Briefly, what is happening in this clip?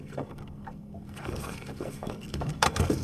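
Steady low hum of a boat motor on a bass boat, with wind gusting on the microphone and scattered knocks.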